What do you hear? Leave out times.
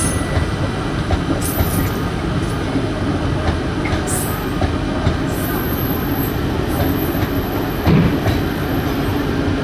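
Indian Railways passenger coaches running on the track as two trains pass each other: a steady rumble with the clatter of wheels over rail joints.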